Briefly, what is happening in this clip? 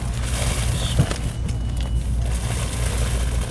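Rustling of plastic-wrapped toilet paper packs being handled, with a few light knocks, over a steady low hum.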